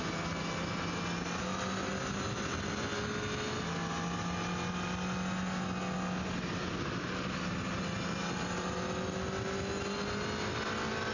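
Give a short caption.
Honda CB1000R's inline-four engine pulling under way through its stock Euro 4 exhaust, with wind and road noise over the microphone.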